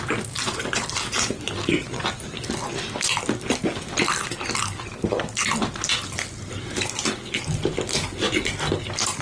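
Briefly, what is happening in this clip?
Close-miked eating: crisp fried hash brown patties crunching between the teeth, with many sharp crackles, and wet chewing of the cheese-topped bites.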